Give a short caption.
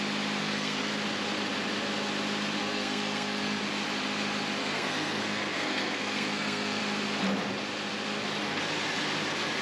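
An engine running steadily at a constant speed.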